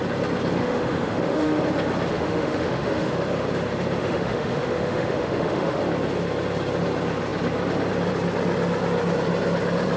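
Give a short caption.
Engine of an Argo amphibious ATV on rubber belted grouser tracks, running steadily at a constant pitch.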